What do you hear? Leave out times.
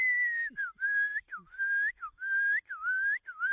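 A person whistling loud, bird-like phrases close to the microphone. About seven short bursts are separated by pauses: slurred rising-and-falling notes, a quick run of repeated notes, and one long, slowly falling note. A steady, high insect drone runs underneath.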